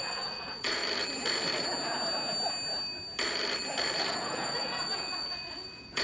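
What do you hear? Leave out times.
Telephone ringing.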